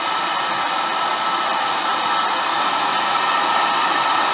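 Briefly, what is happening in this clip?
Wagner heat gun running steadily, its fan blowing with a constant whine, as it shrinks heat-shrink tubing over a crimped wire terminal.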